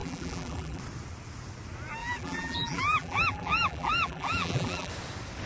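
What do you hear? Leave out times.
Gulls calling in runs of short, arching cries.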